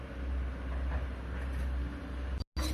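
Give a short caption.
Diesel engines of tracked hydraulic excavators running steadily under load during demolition, with irregular clattering and crunching of broken concrete and masonry as the buckets pull the building down.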